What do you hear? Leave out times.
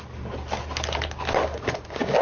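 Clear plastic bag crinkling in irregular crackles as a phone holster sealed in it is handled.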